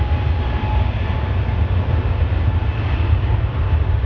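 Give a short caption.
Boeing 777-300ER's twin GE90 turbofans at high thrust on its takeoff roll: a heavy low rumble.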